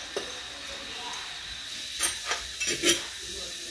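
A few separate light clinks and knocks of kitchen utensils: a small steel tumbler being handled and set down, and a spoon against a bowl of batter.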